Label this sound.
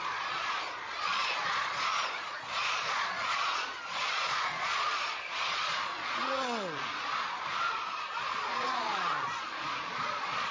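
crowd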